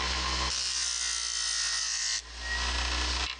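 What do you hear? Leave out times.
Small bench grinder with a diamond disc running while a solid copper bar is pressed against it and ground.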